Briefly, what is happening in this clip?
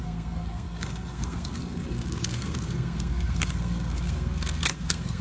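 Utility knife slitting packing tape and bubble wrap, with plastic crinkling and scattered sharp clicks, over a steady low rumble.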